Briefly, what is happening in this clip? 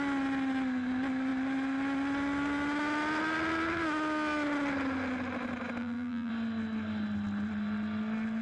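Racing superbike engine heard onboard, its revs falling as it slows for corners and climbing again under acceleration several times over.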